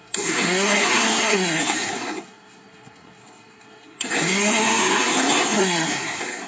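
Kitchen mixer grinder run in two short pulses, each motor whine rising as it spins up and falling as it winds down over about two seconds, grinding fresh coriander, green chillies and ginger with water into chutney.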